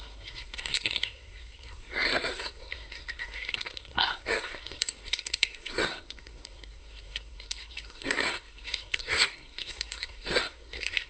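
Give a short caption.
Close-miked eating of spicy beef bone marrow: chewing and wet mouth clicks.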